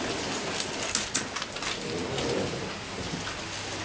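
Loose paper sheets being leafed through and handled at a pulpit close to its microphone: soft rustling with a few sharp crackles, over a faint steady hum.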